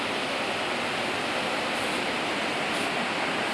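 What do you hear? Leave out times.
Steady rush of fast-flowing water, an even roar with no breaks.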